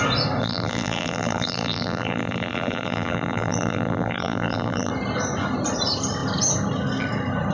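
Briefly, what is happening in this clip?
Small birds chirping on and off, short high calls throughout.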